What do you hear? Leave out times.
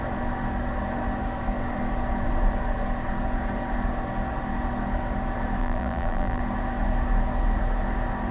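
Steady electrical hum with a faint hiss, holding several constant tones throughout, with a few soft low knocks here and there.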